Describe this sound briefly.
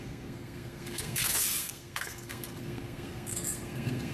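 Pneumatic blind-rivet gun setting rivets through a roof ventilator's steel ring and bracket.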